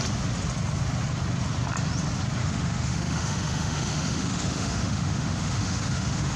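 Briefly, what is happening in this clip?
Steady road traffic noise.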